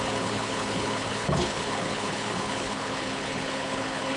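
Ortur Aufero 2 laser engraver running with its LU2-4 laser module lit: a steady machine whir and hum from its fans and motors. A single short knock comes about one and a half seconds in.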